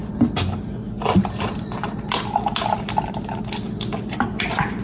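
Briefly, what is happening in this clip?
Coffee maker brewing into a glass. First come a few clinks and knocks as the glass is handled and set down.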